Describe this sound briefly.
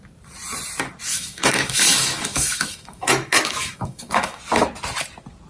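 Handling sounds at a wooden table: a sheet of folded paper rustling, with a few light knocks as a ruler and pencil are set down, in a string of short bursts.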